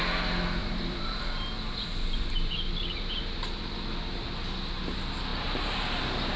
樂合里, Yuli Township - In front of the convenience store
In front of the convenience store, Birds singing, Traffic Sound
Hualien County, Taiwan, 9 October, ~07:00